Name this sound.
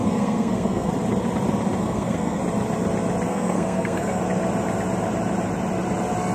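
construction machinery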